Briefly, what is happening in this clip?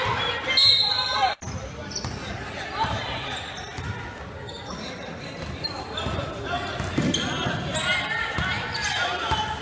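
Basketball bouncing on a hardwood gym court, with players' and spectators' voices calling out, all echoing in a large gym.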